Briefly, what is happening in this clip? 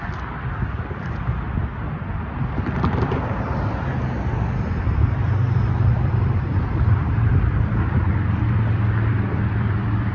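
Road traffic running past.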